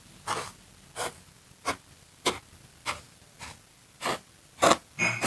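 Plastic toy horse being stepped through a loose granular arena footing: faint, soft scuffs at an even walking pace, about one and a half a second.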